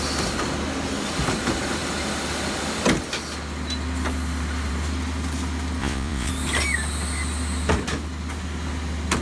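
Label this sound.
garbage truck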